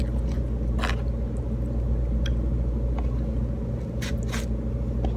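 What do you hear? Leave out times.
Close-up chewing and crunching of a crunchy packaged snack.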